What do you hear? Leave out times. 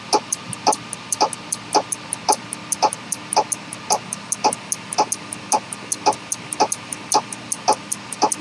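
A c.1890 H.C. Wing chronometer pocket watch with a helical hairspring, running.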